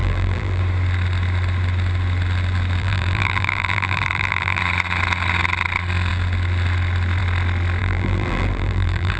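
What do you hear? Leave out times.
Light aerobatic plane's propeller engine heard from inside the cockpit, a loud steady drone whose sound swells and eases several times.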